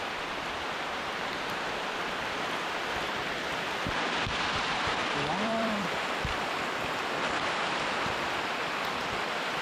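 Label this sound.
rain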